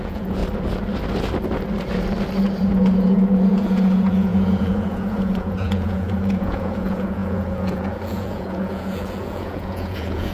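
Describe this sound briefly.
Steady low hum of the M/V Walla Walla ferry's engines and machinery heard from the open deck while under way, with wind noise on the microphone.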